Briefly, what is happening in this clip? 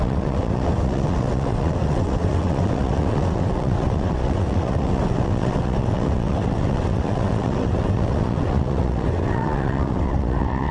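Rally car accelerating hard from a standing start.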